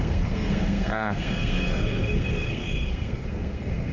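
Steady low rumbling background noise, with a short voice sound about a second in and a faint high whine in the middle.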